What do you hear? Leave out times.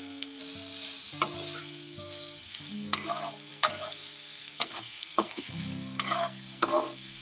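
Green beans and chicken sizzling in a hot pan while a black spatula stirs and tosses them, with many short scrapes and clacks of the spatula against the pan.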